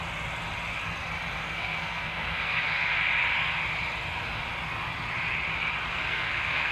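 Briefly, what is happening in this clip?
An Airbus A319's twin jet engines run at low power while the airliner taxis, giving a steady whine over a low rumble.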